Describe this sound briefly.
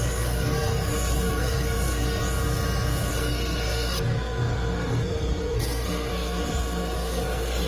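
Electric wheel sharpening machine running with a steady motor hum while a knife blade is worked on its wheels.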